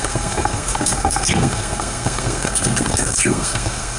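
Stylus tapping and scraping on a tablet screen while writing out a number by hand: an uneven run of small, quick clicks.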